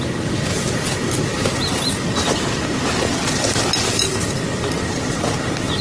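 Scattered sharp clicks and ticks over a faint steady background, the loudest about three and a half seconds in, with a few faint high chirps.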